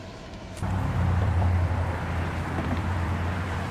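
Wind and road noise from a moving bicycle: a steady rushing haze with a low rumble that starts suddenly about a second in.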